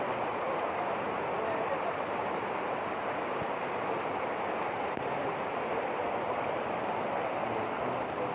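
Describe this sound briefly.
Fast river rapids rushing over rocks: a steady, even rush of water.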